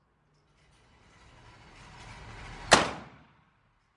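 A single 10mm pistol shot from a Glock 40, a sharp crack about three seconds in with a short ringing tail, over a faint hiss.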